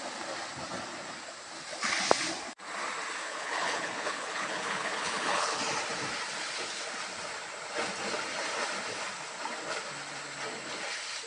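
Muddy stream water rushing and splashing where two elephants are wrestling in it, a steady noisy wash. A sharp knock about two seconds in, then the sound cuts out for a moment before the wash resumes.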